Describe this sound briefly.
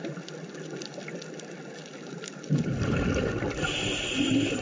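Underwater sound of a scuba diver breathing.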